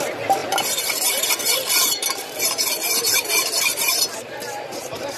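Curved steel fish-cutting blade being sharpened on a flat whetstone: repeated scraping strokes, about two a second, from about a second in until a little after four seconds.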